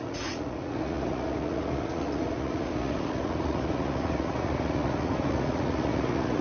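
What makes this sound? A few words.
paint spray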